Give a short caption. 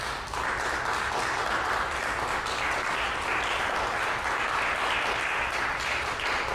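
Audience applauding after a tuba and piano performance ends.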